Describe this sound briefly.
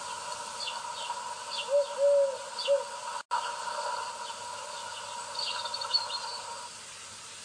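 Wild birds chirping and calling in a garden, many short high notes.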